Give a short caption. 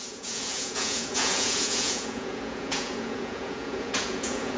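Compressed air hissing from an air gun in a spray booth, in bursts over a steady hum.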